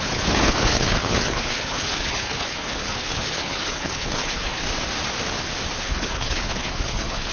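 Hunter Low Profile ceiling fan running, heard as a steady rushing hiss of moving air with uneven low buffeting, a little stronger about a second in.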